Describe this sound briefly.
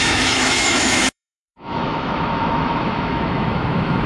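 Airbus A320-211's CFM56 jet engines on final approach, a steady high whine over a rumble that grows sharper as the aircraft comes in low overhead.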